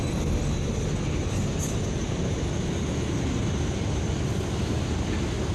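Mercedes-Benz 1526 coach's rear-mounted diesel engine running steadily as the bus moves slowly past, a low, even engine drone.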